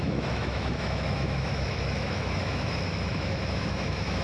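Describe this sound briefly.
Engines of wooden river cargo boats running steadily at high throttle as they push through a sluice against a fast current, with the water rushing.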